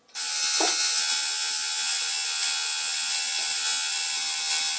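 Electric tattoo machine switching on about a third of a second in, then buzzing steadily.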